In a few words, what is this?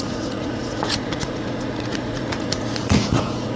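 plastic packaging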